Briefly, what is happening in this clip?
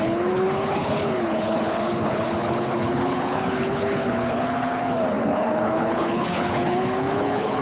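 A drift car's engine revving up and down over and over as the car slides around the track, with tyre squeal.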